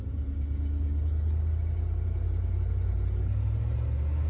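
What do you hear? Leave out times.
1988 C30 wrecker truck's engine heard from inside the cab while driving: a loud, heavy low rumble, the engine note rising as it pulls through each gear and dropping at each shift.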